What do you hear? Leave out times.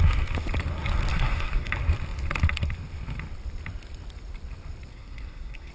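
Skis plowing through deep powder snow, a rushing hiss with a low rumble of wind on the body-mounted camera and scattered clicks and knocks.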